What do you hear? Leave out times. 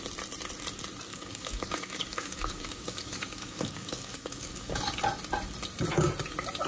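Sliced garlic and whole dried red chillies sizzling in hot oil in a stainless steel pot, the tempering (baghar) for a dal. A slotted metal spoon stirs them, scraping and clicking against the pot.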